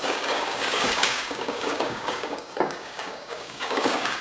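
A cardboard box being opened and its sealed plastic bags of Lego bricks taken out: crinkling plastic and rattling bricks, with a few light knocks on the table.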